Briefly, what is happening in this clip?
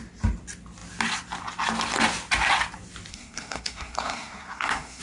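Plastic food packaging handled and unpacked by hand: a sharp click of a plastic lid.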